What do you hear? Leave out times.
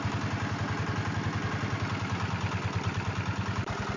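Engine of a large water pump running steadily with a rapid, even firing beat as it draws water out of a lake.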